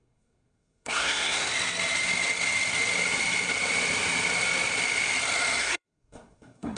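Electric food processor switched on about half a second in, its motor whining up quickly to a steady high pitch as it grinds meat, chana dal and raw eggs into shami kabab paste. It cuts off suddenly about five and a half seconds in, followed by a few light knocks and clicks.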